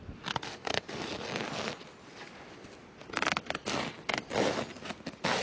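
A knife blade slicing through thin nylon parachute fabric along a seam, with the cloth rustling as it is pulled taut. It comes as a few scraping cutting strokes early on, then a longer, denser run of them in the second half.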